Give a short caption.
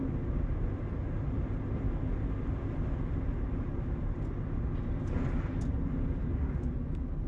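Car driving at highway speed, heard from inside the cabin: steady engine and tyre-on-road noise.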